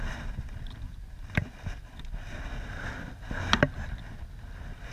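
Hobie kayak's MirageDrive pedal drive being pedaled, with a sharp click about every two seconds, over a steady rumble of wind and water.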